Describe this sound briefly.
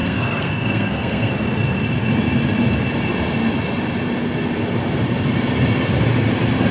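PKP Intercity passenger coaches rolling past as the train pulls out of the station, a steady rolling rumble from the wheels on the rails.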